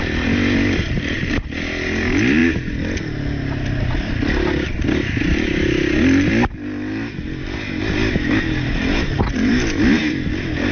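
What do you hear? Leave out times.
Race ATV engine running hard, its pitch rising and falling with the throttle, with several brief drops when the throttle is shut off. The machine clatters and knocks over the rough trail.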